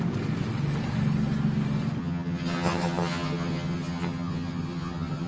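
A dog splashing into a swimming pool off a floating pool mat: a short burst of splashing about three seconds in, then quieter water movement as it swims. A steady low hum runs underneath and fades near the end.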